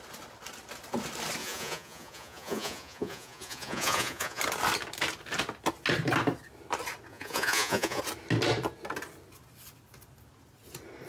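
Cardstock rustling and crinkling in the hands, then a few sharp crunching clicks, the loudest about seven and a half and eight and a half seconds in, as a small flower is punched from a scrap of yellow cardstock with a hand-held craft punch.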